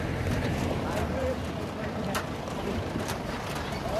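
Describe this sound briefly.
A jeep or pickup grinding slowly along a rough gravel road, its engine running low with scattered knocks and rattles from the body. Passengers chatter and call out over it.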